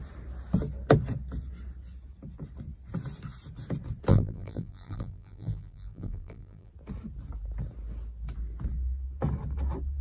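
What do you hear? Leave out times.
Scattered sharp clicks and knocks from the overhead console switches and sun visor of a BMW E65 being worked by hand, over a low steady rumble.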